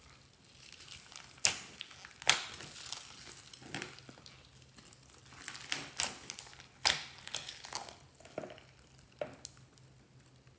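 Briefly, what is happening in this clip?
Fluffy slime mixed with foam beads being squished and kneaded by hand, giving irregular sharp crackles and pops of trapped air and beads.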